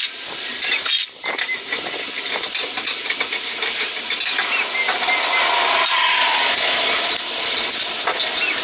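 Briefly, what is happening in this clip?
Lug nuts being unscrewed from a steel wheel with a lug wrench: a busy run of irregular metallic clicks, clinks and rattles as the wrench turns and the loosened nuts come off.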